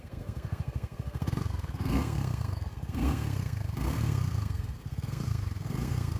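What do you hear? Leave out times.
Suzuki Gixxer SF 250's single-cylinder engine idling just after starting.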